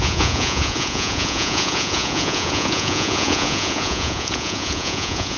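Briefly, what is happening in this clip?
Small battery-powered Flextail air pump blowing onto a smouldering campfire to bring it to flame, a rushing whoosh of air.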